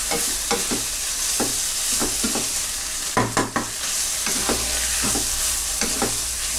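Pork belly and curry paste sizzling in a nonstick wok while a wooden spatula stirs and scrapes it, knocking against the pan two or three times a second, with a couple of louder knocks about three and a half seconds in.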